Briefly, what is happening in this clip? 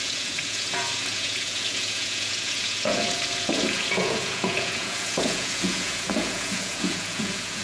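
Sliced onions and garlic sizzling steadily in butter in an aluminium pot.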